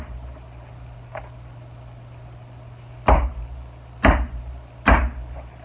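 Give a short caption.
Mallet striking a leather notching punch through leather into the board beneath, as the notches at the pattern marks are knocked out.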